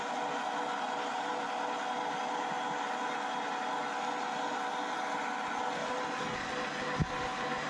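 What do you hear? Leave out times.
Electric meat grinder's motor running steadily with a whine while a soft rubbery squishy toy is pushed down into it and ground.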